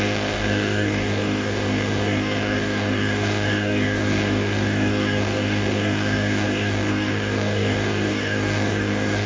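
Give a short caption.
Champion portable gasoline generator running steadily.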